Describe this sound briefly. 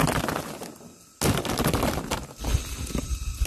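Dried corn cobs knocking and clattering together as they are tossed and spread by hand on a woven mat.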